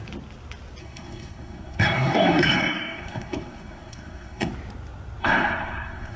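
Sharp metal clanks with a ringing tail: a quick run of three about two seconds in, then one more loud clank later, with a faint tick between.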